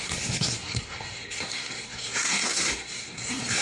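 Lychees being peeled by hand and a plastic bag being handled: a few light clicks, then a half-second burst of rustling and crackling a little past the middle, and a shorter one near the end.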